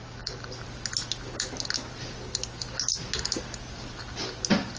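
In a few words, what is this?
burning wick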